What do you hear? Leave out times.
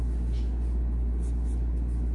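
Steady low hum throughout.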